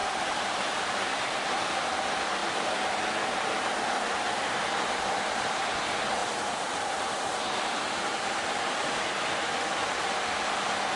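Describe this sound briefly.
Automatic carpet washing machine running: rotating brush heads scrub a soaked rug under spraying water jets. The machinery and water make a steady hiss with a constant mid-pitched whine.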